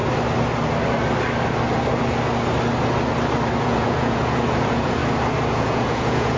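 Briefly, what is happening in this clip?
Steady background hiss with a low hum and no distinct events.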